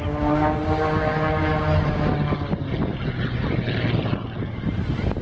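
Propeller engine of an aerobatic plane droning overhead, its pitch sagging slightly as it passes and fading out about two and a half seconds in, over steady outdoor background noise.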